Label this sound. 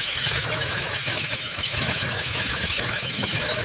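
metalworking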